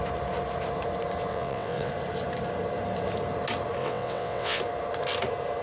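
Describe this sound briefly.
Hand-work on the scooter's front axle as the nut is threaded on.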